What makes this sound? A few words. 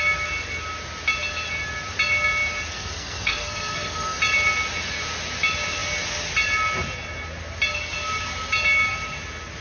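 locomotive bell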